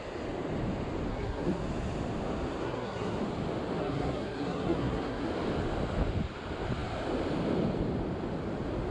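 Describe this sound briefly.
Heavy surf breaking and churning against a rock ledge, a loud continuous rush that swells again and again as waves come in, with wind buffeting the microphone.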